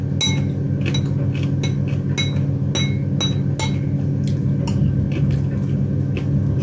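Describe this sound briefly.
Cutlery clinking against a plate or dish now and then, in about a dozen and a half separate clicks.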